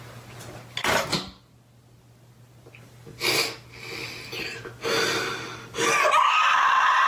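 A person's voice in a small room: short breathy sounds about a second in and again about three and a half seconds in, then a loud, wavering vocal wail lasting just over a second near the end. A low steady hum runs underneath until the wail.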